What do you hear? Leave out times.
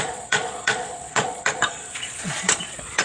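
A steel machete used as a hammer, striking at a motorcycle's rear axle and swingarm in a makeshift chain tensioning.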